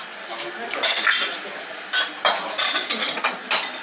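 Chopsticks clicking against ceramic tableware, a rice bowl and a plate, with the bowl knocking on the table: a run of short, sharp clinks and knocks, the sharpest one near the end.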